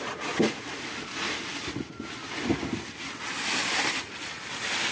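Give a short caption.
Handling inside a cardboard box.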